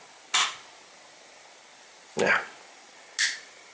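Two sharp single clicks, about three seconds apart, over a quiet room.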